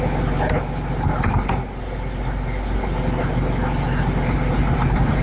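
Computer keyboard keystrokes: a single click, then a quick run of about four clicks about one and a half seconds in, over a steady low hum.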